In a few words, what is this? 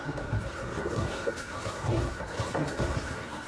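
water tap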